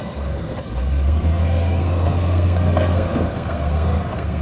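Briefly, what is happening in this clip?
Heavy diesel engine of a crawler bulldozer running steadily under load.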